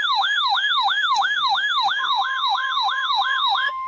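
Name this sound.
weather radio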